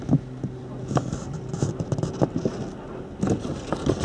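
A printed paper legend sheet crinkling and rustling as it is handled, with a run of small irregular crackles and clicks.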